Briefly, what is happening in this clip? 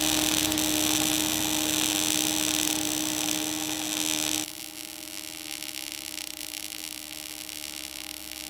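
MAG (gas-shielded wire) welding on steel, run vertical-up in short-arc mode at about 86 amps with a weaving torch.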